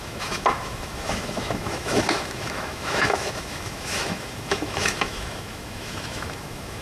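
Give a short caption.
A backpack and its gear being handled against a log wall: a run of sharp clicks and knocks.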